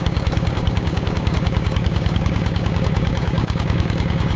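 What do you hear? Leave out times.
A small engine running steadily with a fast, even chugging beat, powering a miniature well-drilling rig and its water pump.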